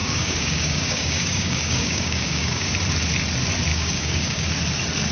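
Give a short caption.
Chunks of beef steak sizzling on a hot stone plate as they cook: a steady, even crackling hiss.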